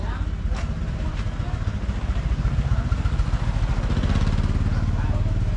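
A motorcycle engine running close by in the alley, its low putter growing louder from about one and a half seconds in, with voices faintly in the background.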